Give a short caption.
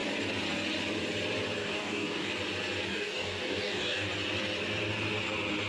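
Multirotor agricultural spray drone's rotors running with a steady buzzing hum as it descends to land.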